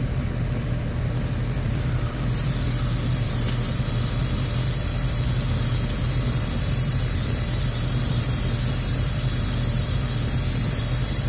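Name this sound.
garden hose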